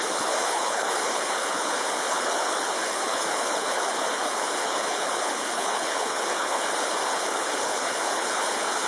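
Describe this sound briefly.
A waterfall and shallow stream running over rocks: a steady, unbroken rush of water.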